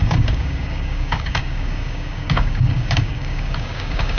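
Computer keyboard keys pressed in scattered, irregular clicks, a few at a time with short gaps, over a low steady hum.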